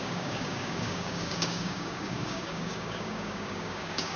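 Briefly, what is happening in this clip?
Steady street traffic noise.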